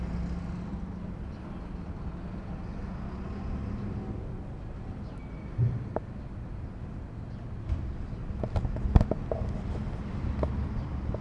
Waldstadt II, Potsdam, Deutschland - Parkplatz
im Hauseingang Saarmunder Str. 60c